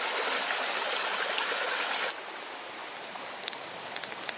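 Shallow mountain stream running over stones, a steady rush of water. About two seconds in it cuts off suddenly to a quieter background with a few faint crackles from a campfire.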